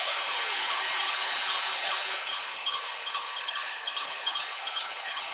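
Hockey arena noise just after a goal: crowd noise with several steady ringing tones held over it, strongest at first and fading through the second half.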